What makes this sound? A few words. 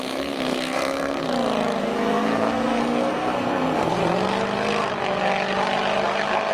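diesel pickup truck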